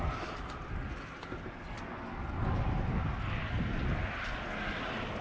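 Steady rumble of vehicle traffic on a road bridge, swelling about two and a half seconds in as a vehicle passes, with a few light ticks.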